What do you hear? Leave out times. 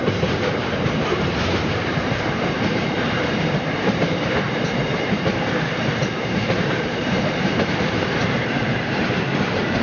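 Container flat wagons of a long freight train rolling past, steel wheels running steadily over the rails as the train gets under way after waiting in a crossing loop.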